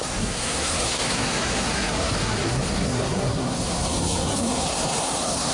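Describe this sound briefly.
Small waves from a calm sea washing onto a shingle beach.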